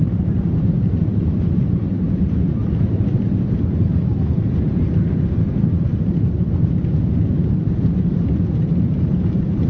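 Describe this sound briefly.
Steady cabin rumble of a Boeing 747-400 taxiing on the ground, its Rolls-Royce RB211 engines running at low power, heard from inside the passenger cabin.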